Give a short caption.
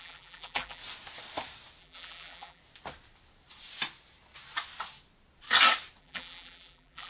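Intermittent scraping, rubbing and clinking of hard objects being handled, in scattered short strokes.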